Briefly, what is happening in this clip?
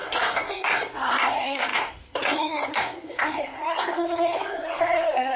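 A group of children singing a memorized chant together while clapping their hands along, with a couple of brief pauses between verses.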